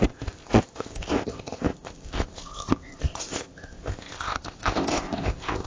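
Close-miked chewing of sea grapes (umibudo): a quick, dense run of crisp little crunches and clicks as the bead-like seaweed bursts between the teeth.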